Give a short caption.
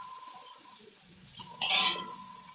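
Metal spatula scraping and clinking against a steel wok while stir-frying greens.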